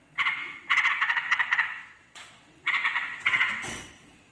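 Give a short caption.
Yellow-vented bulbul calling noisily: a series of about ten short bursts of chattering calls with short pauses between them.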